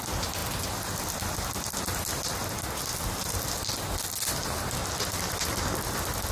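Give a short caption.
Steady soft hiss dotted with frequent small crackles and pops.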